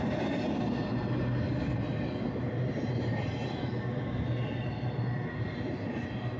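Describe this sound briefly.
Intermodal freight cars rolling past on the rails.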